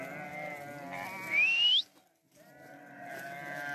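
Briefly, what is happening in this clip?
A large flock of sheep and goats bleating without pause, many voices overlapping.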